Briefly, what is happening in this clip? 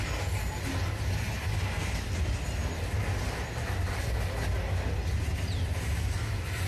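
Freight train's hopper wagons rolling past, a continuous low rumble of steel wheels on rail.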